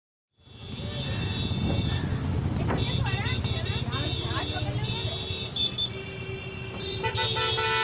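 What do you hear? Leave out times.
Busy roadside traffic with vehicle horns honking again and again. The horns come in short and long blasts.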